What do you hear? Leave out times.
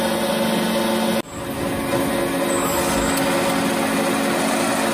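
Prima Power PSBB punching, shearing and bending machine running.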